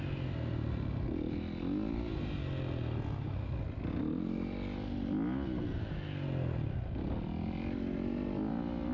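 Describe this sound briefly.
Dirt bike engine revving up and down over and over while being ridden.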